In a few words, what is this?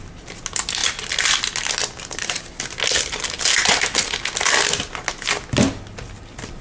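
card pack wrapper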